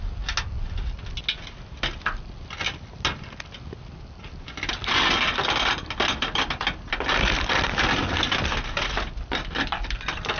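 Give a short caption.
Aluminium foil crinkling and a plastic bag of shredded cheese rustling as toppings are laid on a pizza by hand: scattered light crackles.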